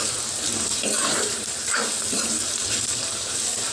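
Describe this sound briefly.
Sliced onions frying in hot oil in a metal wok, sizzling steadily.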